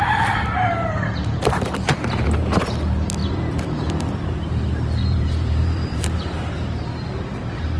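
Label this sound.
bird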